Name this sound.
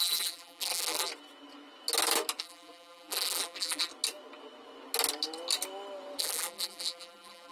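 hand saw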